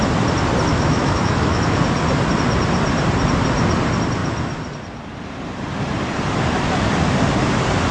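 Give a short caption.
Steady rushing of a river, with a cricket chirping in a fast, even, high-pitched pulse.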